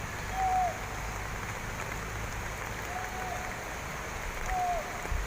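Three short whistled bird calls, a second or two apart, each a single clear note that drops at the end, over faint background hiss. A low rumble near the end.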